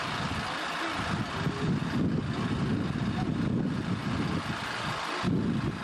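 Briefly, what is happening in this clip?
Parked coach's diesel engine running at idle.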